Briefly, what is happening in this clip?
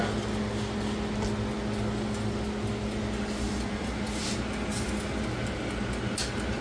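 Electric turbo-fan countertop oven running with a steady hum.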